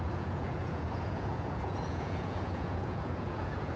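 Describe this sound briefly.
Steady outdoor city ambience: a constant low rumble with a few faint high chirps here and there.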